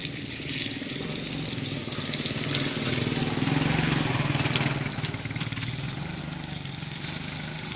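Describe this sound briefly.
Hairy cockles grilling in their shells on a wire rack over charcoal, sizzling steadily as scallion oil is spooned onto them.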